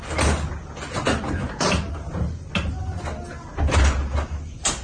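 A few scattered knocks and clicks with dull thumps from the front door being handled just before it opens.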